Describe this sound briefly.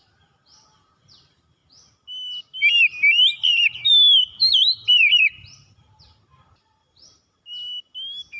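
Oriental magpie-robin (kacer) singing.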